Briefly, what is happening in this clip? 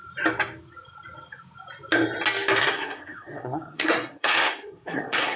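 Bent square iron bar scrolls and a steel bending bar clinking and clanking on a metal workbench as they are moved and set down. Separate metal knocks with a short ring.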